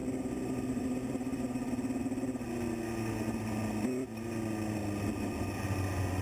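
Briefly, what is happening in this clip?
Midget race car's engine heard from onboard at racing speed.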